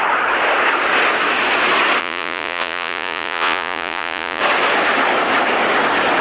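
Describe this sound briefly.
Jet engine noise of Aermacchi MB-339 jets flying over.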